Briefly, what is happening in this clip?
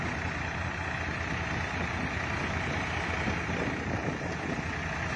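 Tractor engine running steadily, driving a mounted digger's slatted elevator conveyor that carries uprooted plants up and off the back.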